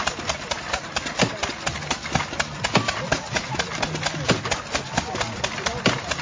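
Small vintage stationary engine running with a fast, even exhaust beat. Over it come five hammer blows, about a second and a half apart, each ringing sharply on metal as a wedge is driven into a log.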